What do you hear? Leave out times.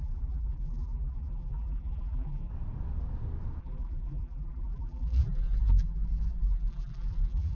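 Car cabin noise: the engine and tyre rumble of a car.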